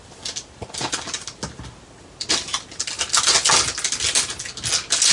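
Clear plastic stamp case handled and opened with a few light clicks, then the clear photopolymer stamp sheet crackling and crinkling as the stamps are handled and peeled. The crackling is loudest near the end.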